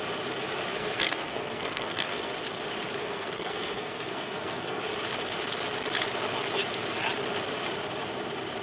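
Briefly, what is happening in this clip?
Violent tornado winds and rain buffeting a moving car, heard from inside the cabin as a steady, dense rush of noise.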